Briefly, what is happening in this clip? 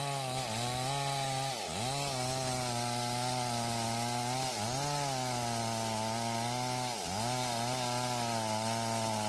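Stihl MS 382 two-stroke chainsaw cutting into a mahogany trunk at full throttle, its engine note dipping and recovering again and again as the chain bites into the wood.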